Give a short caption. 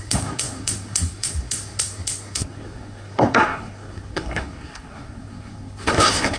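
A pan is set down on the grate of a gas hob.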